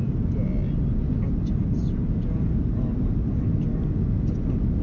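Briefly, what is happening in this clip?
Steady, loud cabin noise inside an Airbus A330-900neo airliner in the climb after takeoff: the deep, even rumble of its engines and the airflow, with a few faint ticks above it.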